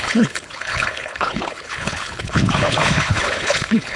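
Shallow muddy water splashing and sloshing as a person works in it by hand and wades barefoot through it, with a sharper splash about half a second in.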